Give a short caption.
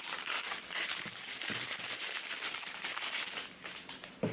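Gift wrapping paper and a clear plastic wrapper crinkling as a box is unwrapped by hand.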